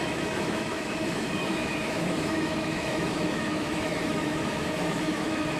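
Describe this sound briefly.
Freight train wagons rolling past close by.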